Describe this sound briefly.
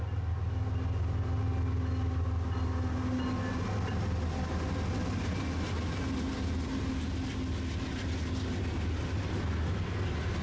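A diesel freight locomotive, a GE ES44AC-H leading a grain train, sounds its horn for a grade crossing in two long blasts.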